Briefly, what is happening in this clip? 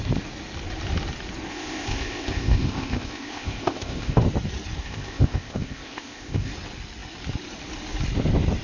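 Mountain bike riding fast down a damp dirt trail: tyres rolling on the dirt, with repeated knocks and rattles of the bike over bumps.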